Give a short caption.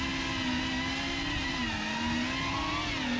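Motors and propellers of a GEPRC CineLog 35 cinewhoop FPV drone in flight, a steady high buzzing whine.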